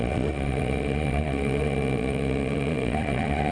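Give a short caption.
Dirt late model race car's V8 engine running loudly, heard from inside the cockpit, its pitch rising and falling a little as the throttle changes.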